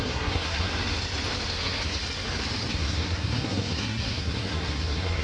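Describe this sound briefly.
Double-stack intermodal container train passing, its well cars' steel wheels rumbling steadily on the rails with a clickety-clack over the rail joints.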